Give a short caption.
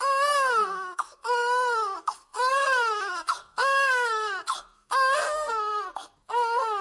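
An infant crying.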